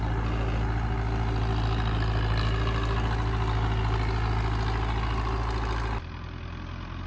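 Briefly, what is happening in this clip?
Belarus 510 tractor's diesel engine running steadily under load while pulling a seed drill.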